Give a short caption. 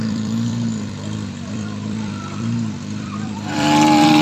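Off-road jeep engine labouring up a rutted mud track, its note rising and falling in a regular wobble as the jeep rocks over the ruts and moves away.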